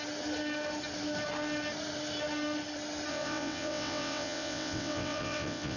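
CNC router spindle running at a steady high pitch while its bit cuts a relief carving into wood, with a scratchy cutting hiss and a few sharp ticks near the end.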